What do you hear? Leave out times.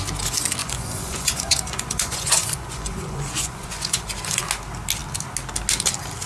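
Stiff white paper pieces of a pop-up paper egg rustling and clicking as they are slotted together by hand, with many short, crisp ticks at irregular intervals.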